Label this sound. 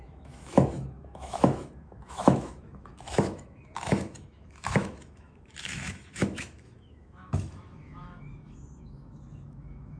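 chopping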